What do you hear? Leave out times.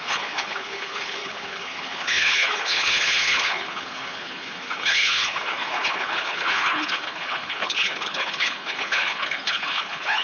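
Heavy construction machinery running with a steady engine hum.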